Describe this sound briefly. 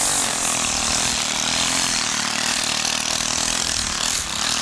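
Small gas engine of a walk-behind push mower running steadily under load while cutting grass.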